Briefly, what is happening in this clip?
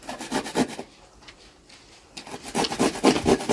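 A green vegetable being grated on a small hand grater into a metal pot.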